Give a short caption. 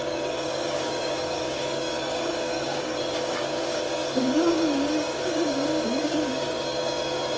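A Grizzly mini lathe's motor runs steadily with a whine made of several steady tones, spinning a brass ring on a mandrel.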